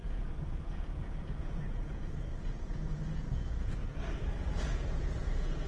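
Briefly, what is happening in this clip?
Steady low rumble of engine and tyre noise heard from inside a moving pickup truck's cab.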